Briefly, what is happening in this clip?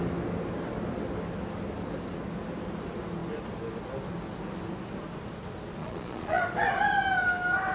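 Honeybees buzzing steadily.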